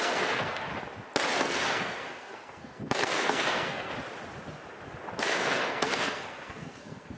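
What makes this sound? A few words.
fireworks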